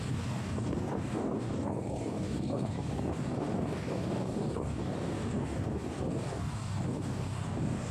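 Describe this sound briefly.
Motorcycle running at a steady cruising speed, with wind rushing over the microphone.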